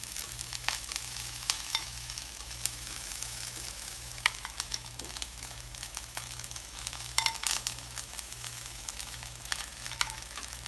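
Instant noodles frying in a nonstick pan with a steady sizzle, while beaten egg is spooned over them: scattered light clicks of a metal spoon against the ceramic bowl and the pan.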